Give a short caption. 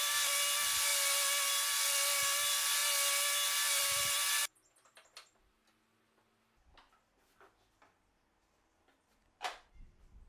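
Angle grinder driving a homemade roll sander's sanding belt.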